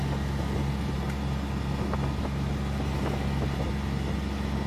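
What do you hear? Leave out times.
Engine of a Polaris off-road military utility vehicle running steadily as it carries the crew, a low even hum with a few faint knocks and rattles.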